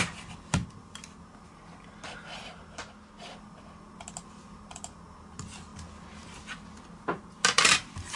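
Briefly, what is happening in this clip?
Plastic snap-fit clips of a tablet's back cover clicking and snapping loose as it is pried open with a plastic opening pick: irregular sharp clicks, in flurries with quieter pauses between.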